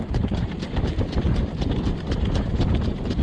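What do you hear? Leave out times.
Horse trotting at a brisk pace on a dirt road, hooves clip-clopping in a steady, even rhythm, heard from the sulky behind it. Wind rumbles heavily on the microphone.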